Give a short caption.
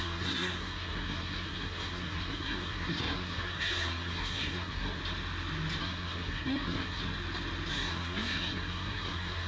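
Posch SmartCut 700 firewood saw-splitter running with a steady low hum, with irregular sharp knocks and clatter of logs being fed, cut and split.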